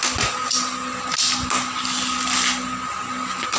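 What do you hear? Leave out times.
Clicks and light plastic-and-metal knocks from an assembled mesh office chair being handled and swiveled by hand.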